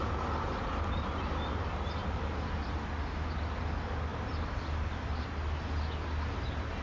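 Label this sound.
aircraft engine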